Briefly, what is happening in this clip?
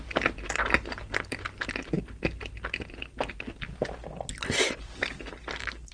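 A person biting into and chewing an Oreo ice cream sandwich, with many irregular crunches.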